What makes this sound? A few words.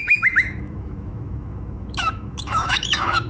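cockatiel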